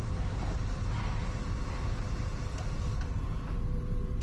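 Car engine idling, heard from inside the cabin: a steady low rumble with a faint steady hum over it. A light click or two near the end.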